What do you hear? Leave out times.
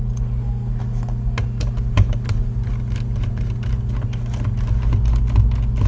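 Small sharp clicks, ticks and light scrapes of a screwdriver backing out the screws of a laptop cooling fan and of the plastic fan being unplugged and lifted out.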